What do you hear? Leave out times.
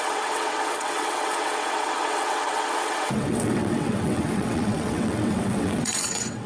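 Metal clinks and taps of bolts, washers and a wrench as a Ramsey RE-8000 winch is bolted down to a steel receiver-mount plate with grade 8 bolts. Scattered sharp clicks throughout.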